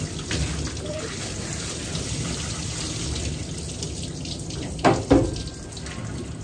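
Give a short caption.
Water from a hand-held hose sprayer running over a wet dog's coat into a stainless steel grooming tub, a steady spray with dripping.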